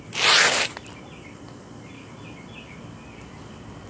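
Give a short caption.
Scissors cutting into a lithium-ion battery's casing.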